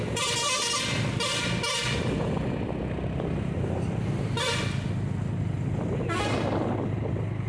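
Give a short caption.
Vehicle horns on the road.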